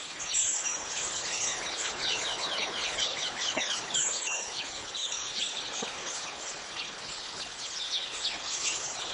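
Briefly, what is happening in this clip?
Wind chimes ringing irregularly over a steady hiss, as a relaxing Zen-style background track.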